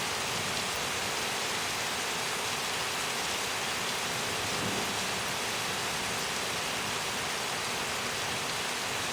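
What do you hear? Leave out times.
Steady rain falling during a thunderstorm.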